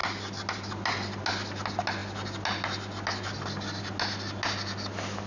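Chalk writing on a chalkboard: about a dozen short, sharp taps with light scratching as the letters are written.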